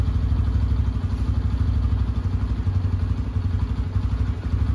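Bajaj Pulsar N160's single-cylinder engine idling steadily.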